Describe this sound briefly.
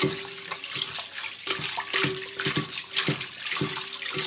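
Tap water running and splashing into a stainless steel sink as boiled noodles are rinsed and rubbed in a mesh strainer.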